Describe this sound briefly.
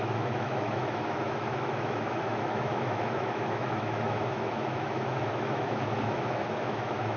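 Steady mechanical room hum with no change in pitch or level.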